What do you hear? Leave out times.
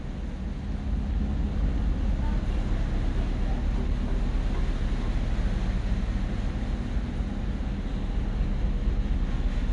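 Steady low drone with a hum from a car ferry's engines and machinery, heard inside a passenger deck.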